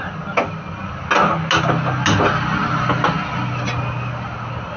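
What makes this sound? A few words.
kitchen utensils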